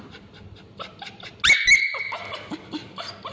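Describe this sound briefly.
Male Bichon Frise crying out in distress as ointment is put on its scabies-sore tail.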